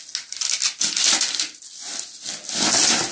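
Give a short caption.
Irregular rustling and crinkling from handling, coming in a run of short bursts with brief gaps between them.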